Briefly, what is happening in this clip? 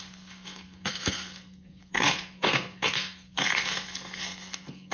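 Crisps crunching and crisp packets crinkling under the heel and sole of a stiletto boot, in many irregular bursts of crackling, some short stamps and some longer grinds, with brief pauses between.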